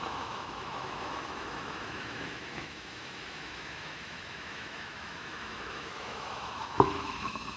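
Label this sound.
fizzy drink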